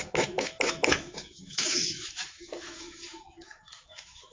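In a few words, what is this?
pipe scraping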